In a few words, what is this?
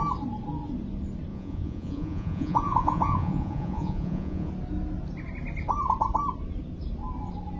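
zebra dove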